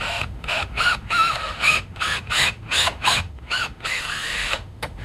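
Cordless drill boring out the rivet hole in a steel Conibear trap trigger held in a vise, enlarging it to take a number 6 screw. It runs in quick short pulses, about four a second, each rising and falling in pitch, then in one longer steady run near the end.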